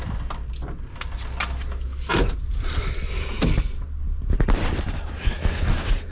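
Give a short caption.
Footsteps and handling knocks while walking around a truck, over a steady low rumble.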